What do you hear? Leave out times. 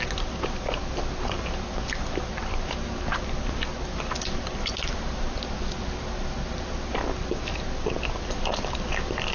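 Close-up chewing of a cream-cheese-filled mochi rice cake, with many short, sharp, sticky mouth clicks.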